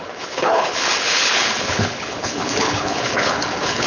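Kitchen handling noises as a baguette is brought to a plastic cutting board and cut with a knife. There is a rustle about a second in, a single knock at about two seconds, then light scattered clicks of the knife and board.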